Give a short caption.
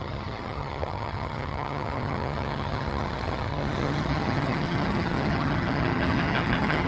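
City road traffic passing on a wide multi-lane avenue, a steady noise that grows louder through the clip.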